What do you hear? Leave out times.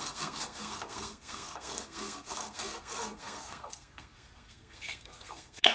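Hand saw cutting into a wooden board with quick back-and-forth strokes.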